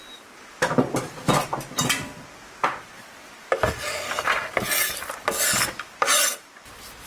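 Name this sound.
rooster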